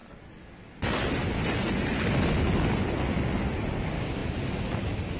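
Explosion of the ammonium nitrate stored in Beirut's port: after a lower steady noise, the blast hits suddenly about a second in, and a loud, dense rumble heavy in the low end carries on after it.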